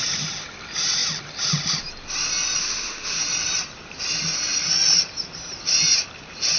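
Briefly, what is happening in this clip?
Radio-controlled crawler truck's electric motor and gear drivetrain whining in short on-off bursts of throttle as it crawls through the stream.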